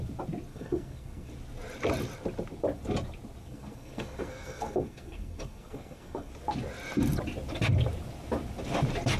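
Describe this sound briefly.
Irregular knocks, rattles and rustles of a rod and reel being wound in aboard a small boat.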